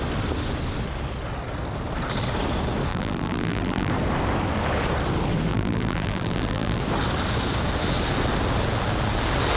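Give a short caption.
Paramotor's two-stroke engine and propeller running continuously in flight, heard from the pilot's helmet with wind rushing over the microphone.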